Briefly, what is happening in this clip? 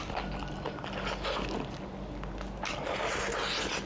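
Close-miked eating sounds of mutton curry eaten by hand: sucking and smacking on a mutton bone and wet mouth clicks.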